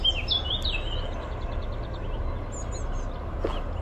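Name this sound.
songbird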